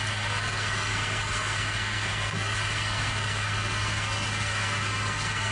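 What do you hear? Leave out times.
Heavy diesel earthmoving machinery running steadily with a strong low hum.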